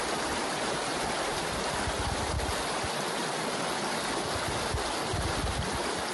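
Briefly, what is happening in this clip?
Creek water rushing steadily through a breach in a beaver dam.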